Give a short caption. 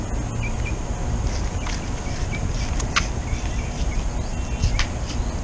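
Outdoor ambience: a steady low rumble of wind on the microphone, with faint short bird chirps a few times and scattered light clicks.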